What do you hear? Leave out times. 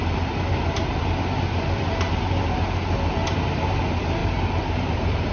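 Steady low hum of semi-truck diesel engines idling in a lot, with no change in pitch.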